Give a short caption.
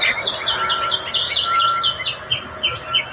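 Wild songbirds calling around a backyard seed feeder: runs of short, high notes repeated quickly, with a brief higher whistled note coming and going in the later half.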